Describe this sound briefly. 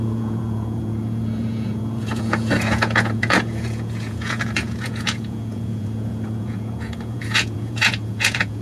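Light clicks and rattles of small parts being handled on a workbench as an O-ring is picked out of a set of spares, coming in a few clusters with quiet gaps between. A steady low hum runs underneath.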